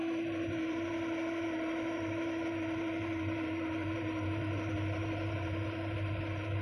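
New Holland combine harvester running steadily while harvesting wheat: a constant mechanical drone with a steady mid-pitched whine over it.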